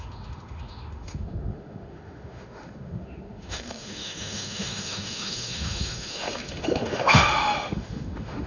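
A cast with a spinning rod: a hissing whoosh, then a short loud burst late on as the line goes out and the lure lands in the water.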